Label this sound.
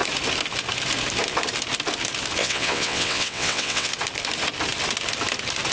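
hail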